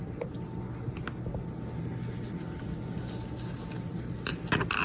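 Handheld UV curing lamp being handled and set down on a sheet of glass: a few faint clicks, then two sharp knocks about four seconds in. A faint steady low hum sits underneath.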